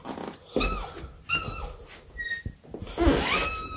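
Domestic cat giving a few short, faint meows about a second apart, the last one longer.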